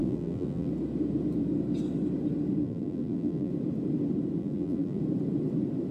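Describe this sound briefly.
Cabin noise inside a Boeing 737-700 in flight: its CFM56 turbofans and the airflow past the fuselage make a steady, low drone that does not change.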